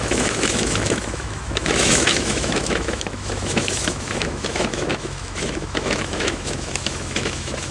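Reflective foil emergency blanket crinkling and rustling as it is pulled and spread out, with dry leaf litter crackling under knees and feet: a string of irregular sharp crackles and short rustles.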